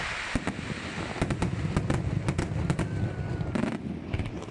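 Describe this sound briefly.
Fireworks display: a dense, rapid run of bangs and crackling pops.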